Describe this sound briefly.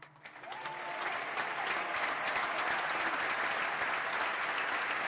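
An orchestra's final sustained chord dies away.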